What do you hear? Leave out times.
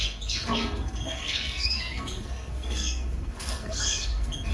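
Canaries chirping and twittering: many short, high calls scattered irregularly, over a low steady hum.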